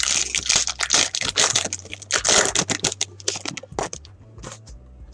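Foil wrapper of a 2017 Bowman Chrome baseball card pack being torn open and crinkled: a run of crackling rustles for about three seconds, then a few lighter clicks before it goes quiet as the cards come out.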